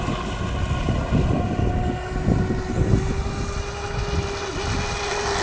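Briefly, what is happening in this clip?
Brushless electric motor of a radio-controlled hydroplane boat (a 3670-size 2650kv motor on a flexible shaft and propeller) running at speed, a steady high-pitched whine over the hiss of water spray.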